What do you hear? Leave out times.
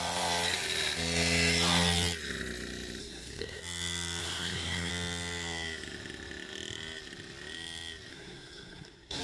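Small 49cc two-stroke pocket bike engine running, its pitch dropping and climbing again several times as the throttle is let off and opened.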